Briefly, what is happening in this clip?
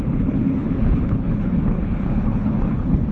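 Steady rushing noise of a bicycle in motion: wind on the handlebar camera's microphone and the tyres rolling on a concrete floor, even and unbroken.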